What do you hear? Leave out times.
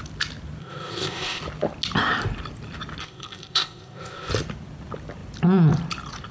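A person eating pho close to the microphone: chewing a fish ball.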